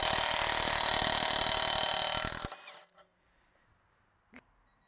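Hercules Ultra Torque 20V brushless 1/2-inch cordless impact wrench hammering for about two and a half seconds as it breaks loose a nut tightened to about 750 ft-lb, then stopping. A single short click follows a couple of seconds later.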